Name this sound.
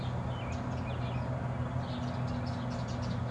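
birds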